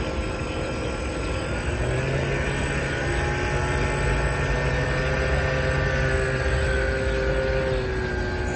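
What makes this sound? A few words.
electric motor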